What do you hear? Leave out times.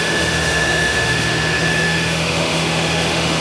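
Dyson 360 Vis Nav robot vacuum running across a hard floor in auto mode, which ramps up suction when it senses heavy dirt. Its motor gives a steady high-pitched whine over a low hum.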